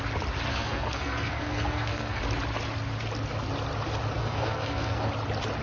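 Small creek running fast over a shallow bed: a steady rushing of water.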